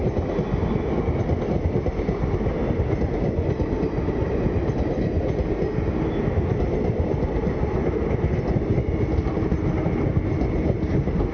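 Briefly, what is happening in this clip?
Indian Railways WAP-7 electric locomotive and a long rake of passenger coaches passing close by. The wheels run steadily and loudly over the rails.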